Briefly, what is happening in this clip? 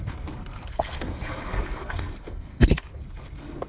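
Water splashing and rushing against a board on the sea, in uneven swells, with wind buffeting the microphone.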